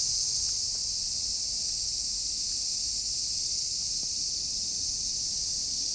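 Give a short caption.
Loud chorus of insects, a dense, steady high-pitched buzzing that does not let up, with a low rumble underneath.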